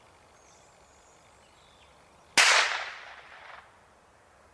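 A single shot from a .22LR rimfire rifle firing a 33-grain Remington Yellow Jacket high-velocity round. It is a sharp crack about two seconds in, followed by an echo that dies away over about a second.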